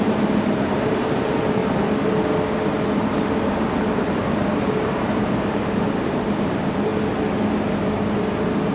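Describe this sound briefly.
Heavy diesel vehicle engines idling with a steady hum.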